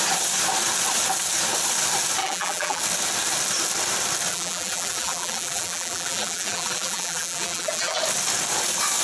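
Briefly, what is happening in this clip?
Tuna and shimeji mushrooms sizzling in a frying pan over a gas flame, a steady hiss throughout. Now and then metal tongs tap and scrape against the pan as the food is stirred.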